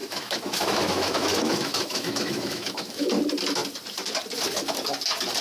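Domestic pigeons cooing in a small coop, with scattered light clicks and rustles.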